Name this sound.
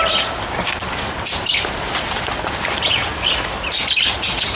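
rooster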